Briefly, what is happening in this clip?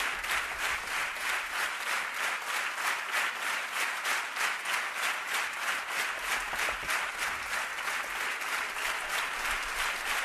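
Theatre audience applauding steadily.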